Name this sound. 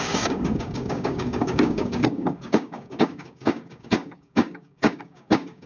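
hammer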